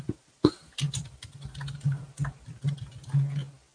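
Typing on a computer keyboard: a faint run of irregular key clicks.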